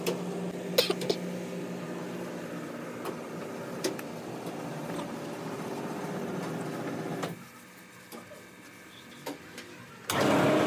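Workshop machinery running with a steady hum and a few sharp clicks and knocks. It drops quieter for a couple of seconds, then a much louder, steady machine noise with a whining tone starts suddenly near the end, as press machinery comes on.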